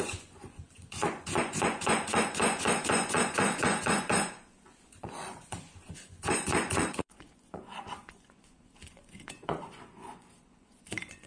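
Kitchen knife chopping an onion on a plastic cutting board: a fast, even run of knocks, about five a second, for about three seconds, then a shorter run and a few scattered, fainter cuts.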